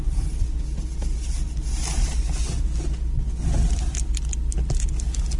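Fingernails picking and scratching at the plastic shrink-wrap of a wooden puzzle kit, with crinkling film and many small sharp clicks. The wrap will not tear open because the nails are too short.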